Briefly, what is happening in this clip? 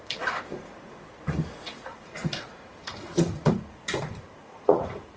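A door and footsteps: a string of short, irregular knocks and clicks.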